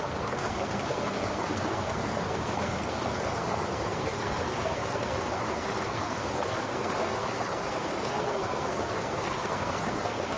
Rottenwood Creek Trail, Atlanta, GA, USA - Small Stream
This is a small stream that flows under part of the Rottenwood Creek Trail and into the river. The recorder was placed to the side of the trail right next to the stream. You can hear the water flow right to left, as well as some people people walking on the right.
This audio was recorded with the unidirectional mics of the Tascam Dr-100mkiii. Minor EQ was done to improve clarity.